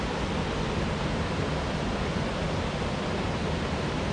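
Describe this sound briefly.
Torc Waterfall, a tall cascade falling down a stepped rock face onto boulders, giving a steady, unbroken rush of falling water.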